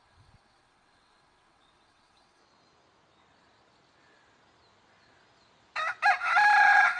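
A rooster crows once, near the end: a couple of short opening notes, then a long held call that dips briefly and falls away at the close. Before it there is only faint yard background.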